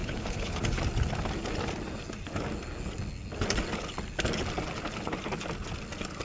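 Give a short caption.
Downhill mountain bike rolling down a dirt trail: steady tyre noise with frequent knocks and rattles over bumps, under a low rumble of wind.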